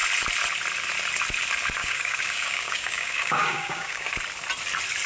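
Chicken pieces frying in hot oil in a kadhai: a steady sizzle with scattered pops and crackles.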